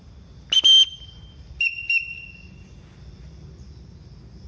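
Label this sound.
whistle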